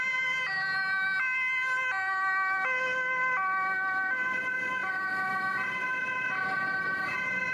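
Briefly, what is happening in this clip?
Fire engine's two-tone siren alternating between two pitches.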